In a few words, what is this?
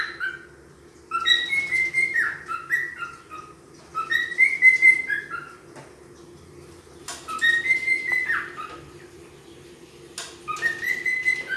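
cockatiel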